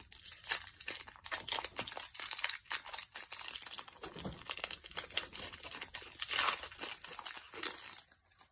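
Foil Pokémon TCG booster pack wrapper crinkling and tearing as it is opened by hand, a dense irregular crackle that stops about a second before the end.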